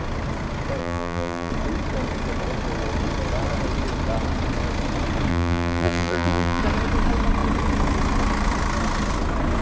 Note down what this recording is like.
starting from the staircases of the underground railway platform, to the arrival hall. exit outside on to the square and heading into the direction of the bus stops & taxistands.